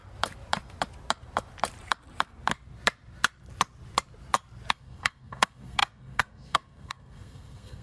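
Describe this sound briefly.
Carving hatchet chopping a green walnut spoon blank against a wooden chopping block: a couple of single strikes.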